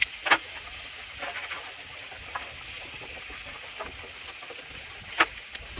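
Food sizzling quietly on a Blackstone gas griddle, with a few sharp metal clicks of cooking utensils: two near the start and one more later on.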